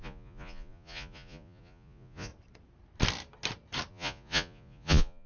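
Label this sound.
ratchet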